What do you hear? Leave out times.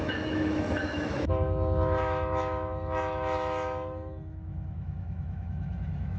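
BNSF freight train passing with its locomotive's air horn blowing: several long blasts and a run of short ones over the rumble and wheel clatter of the train.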